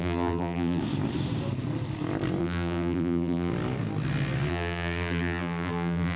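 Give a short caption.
Motocross dirt bike engines revving on the track, their pitch rising and falling as the riders work the throttle through the jumps.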